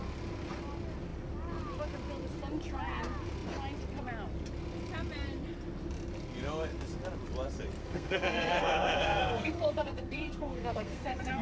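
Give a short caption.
A motorboat's engine drones steadily under wind and water noise.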